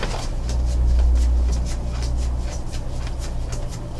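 A stack of Panini football trading cards being flipped through by hand, a quick irregular run of soft flicks and slides of card against card, with a low rumble about a second in.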